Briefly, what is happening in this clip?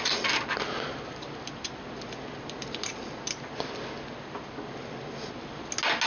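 Scattered light clicks and taps of hard plastic toy parts being handled, as small sword pieces are folded and pegged into the back of a transforming robot figure.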